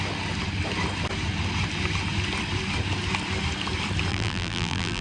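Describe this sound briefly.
Steady low rumble and hiss of light wind and water around a small boat drifting on a calm river, with a few faint ticks.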